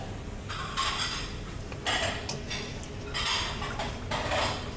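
Wire whisk scraping and swishing against a stainless steel bowl, beating raw tahini together with corn oil to thin it, in strokes roughly once a second.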